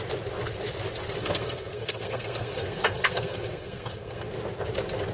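Mazda Demio's engine running at low speed as the car rolls slowly, heard inside the cabin, with a few light clicks and rattles scattered through.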